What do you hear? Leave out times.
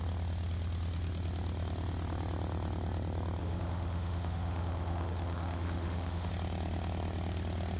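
Beechcraft Staggerwing's radial engine idling with a deep, steady drone.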